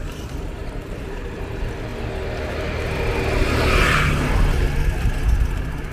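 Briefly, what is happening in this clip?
Wind rumbling on the microphone of a moving bicycle along a street.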